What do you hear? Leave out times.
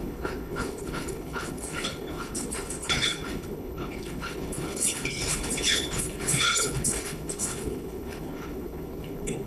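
Metal forks clinking and scraping against plates, mixed with chewing and lip-smacking close to the microphone.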